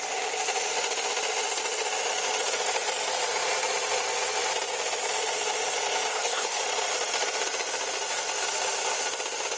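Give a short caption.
Chevy Cavalier 2.4L Twin Cam four-cylinder running with a steady grinding, rubbing noise from a bad alternator bearing.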